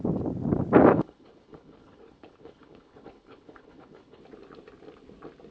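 Sheep grazing: a loud rough rustling burst lasting just over a second, then faint, irregular, crisp ticks and patter of grass being cropped.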